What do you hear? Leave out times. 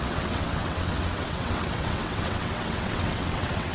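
Brown floodwater rushing and pouring over a rocky cascade: a loud, steady rush of water.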